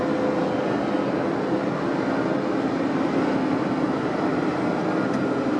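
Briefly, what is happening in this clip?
Loud, steady machinery drone aboard a running container ship: a dense rushing noise with a few faint steady hums in it.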